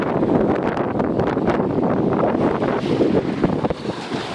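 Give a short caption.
Steady wind buffeting the microphone over the wash of small sea waves breaking on a sandy shore.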